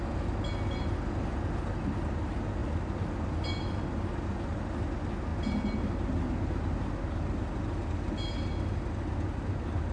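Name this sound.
rumble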